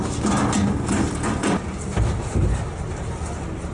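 Wire crab pot rattling and knocking as it is shaken out, crabs clattering down into a sorting box, over the steady low hum of the workboat's engine. The clatter is densest in the first two seconds, followed by two heavier thumps.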